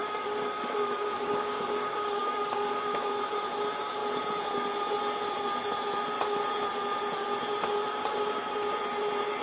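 Electric stand mixer running at a steady speed, its beater kneading a thick ground-meat paste in a steel bowl: an even motor whine with a few fixed tones.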